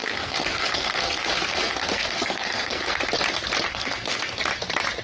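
A large crowd applauding: many hands clapping at once in a dense, continuous patter.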